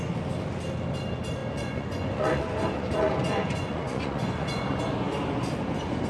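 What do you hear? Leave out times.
Metra bilevel passenger cars rolling past at close range.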